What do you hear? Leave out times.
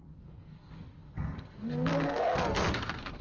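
Car collision heard from inside the cabin.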